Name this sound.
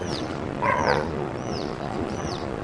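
animal call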